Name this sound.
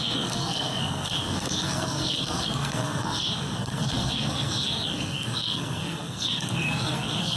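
bird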